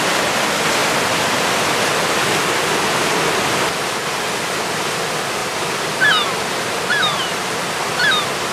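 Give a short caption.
Steady rush of the flooded River Afan in spate, brown whitewater pouring over rocks and a weir. Its tone shifts slightly between shots.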